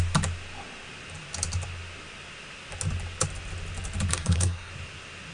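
Typing on a computer keyboard: scattered key clicks in short, irregular runs.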